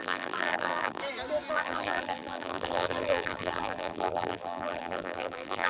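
Several people talking over one another, a babble of overlapping voices.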